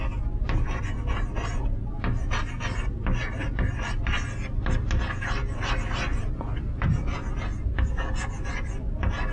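Chalk writing on a chalkboard: scratchy strokes with many small sharp taps as the letters are formed.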